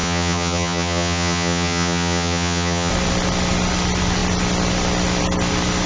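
Steady hiss with a low electrical hum and no other sound: the background noise of a transfer of silent home-movie film.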